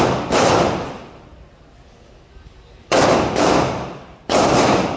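An M16-style 5.56 mm rifle fired in single shots, paired about half a second apart: two near the start, two about three seconds in, and two more close together about four and a half seconds in. Each report is sharp and trails off.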